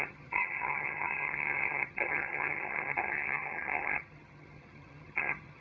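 Icom IC-7300 receiver audio on 10-metre upper sideband: hiss and garbled, unreadable snatches of sideband signals, cut off sharply above the voice range. It comes and goes in bursts, with a long loud stretch from about one second to four seconds in.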